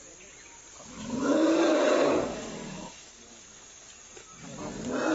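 Sri Lankan elephant giving a single pitched call of about two seconds that rises and then falls. A second, quieter call builds just before the end.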